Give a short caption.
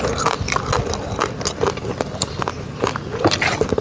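Close-miked eating: irregular crunching, biting and chewing.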